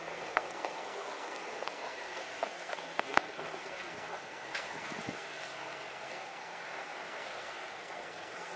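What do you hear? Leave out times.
Toyota 4x4 engine running faintly at low revs as it crawls over rough dirt, under a steady hiss, with a few sharp clicks from stones and gear.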